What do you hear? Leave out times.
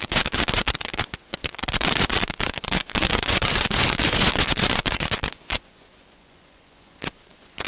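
Radio static on the analog FPV video link's audio: a steady low hiss.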